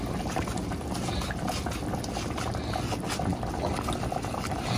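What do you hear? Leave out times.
Saucepan of sauce at a rolling boil: steady bubbling with many small pops.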